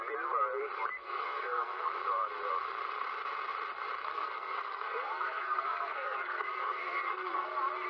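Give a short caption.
Uniden Bearcat 980SSB CB radio receiving long-distance stations on channel 38 lower sideband (27.385 MHz): continuous single-sideband voices with band noise, thin and narrow in tone, from the radio's speaker.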